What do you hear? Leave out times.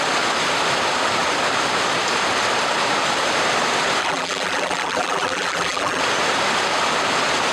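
Stream water flowing, a steady, even wash of noise with no breaks.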